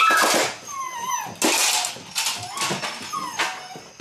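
Belgian Malinois puppy barking and yipping in several short, loud bursts, with a brief falling whine about a second in.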